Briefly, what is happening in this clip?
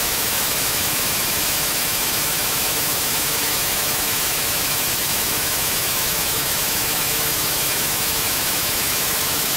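Loud, steady static hiss, brightest in the high end, with a few faint steady tones underneath: noise from a corrupted stretch of the recording.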